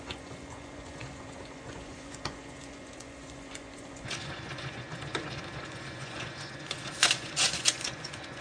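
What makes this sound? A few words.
scissors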